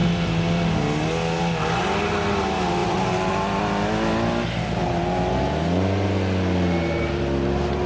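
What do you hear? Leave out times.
Rally car engines.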